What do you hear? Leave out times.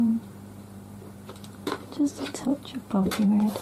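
A woman briefly hums a steady note, says a word.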